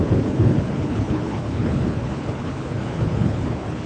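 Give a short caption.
Thunder rolling over steady rain.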